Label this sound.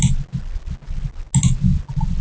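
computer mouse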